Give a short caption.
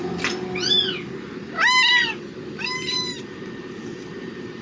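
A very young kitten's high-pitched squeaks, played back through computer speakers.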